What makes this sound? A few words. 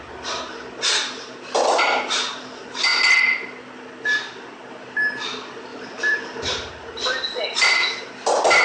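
kettlebell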